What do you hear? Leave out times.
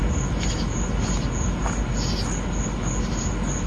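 Steady road and tyre noise heard inside a moving car's cabin, a low even rumble.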